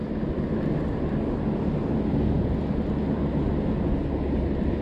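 Steady low wind rumble on the microphone over the wash of surf, while a spinning reel is cranked to wind in a hooked fish.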